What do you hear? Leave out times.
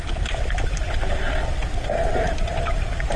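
Muffled underwater sound picked up through a GoPro Hero3 Black's waterproof housing: a low rumble of moving water with a steady hum and scattered sharp clicks.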